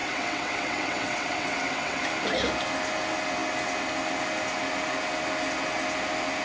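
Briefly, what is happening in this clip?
Multi-colour 3D printer running mid-print, its fans and stepper-driven gantry giving a steady whir with a few faint steady tones.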